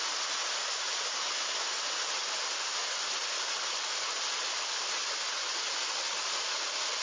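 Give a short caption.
A small waterfall and stream splashing steadily over rocks.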